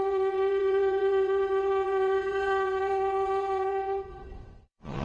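Train horn held on one steady note for about four and a half seconds, then fading out. After a short break, railway platform noise with voices comes in near the end.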